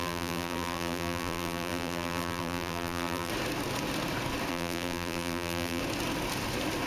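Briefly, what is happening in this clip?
Steady road and engine noise inside the cabin of a car cruising on an expressway.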